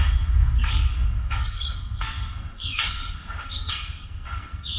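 A songbird calling in short repeated chirps with quick up-and-down pitch sweeps, roughly one every 0.7 seconds, over a steady low rumble.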